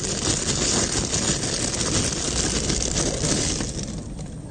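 Plastic bag crinkling and rustling as it is handled, over a low rumble; the crinkling dies down near the end.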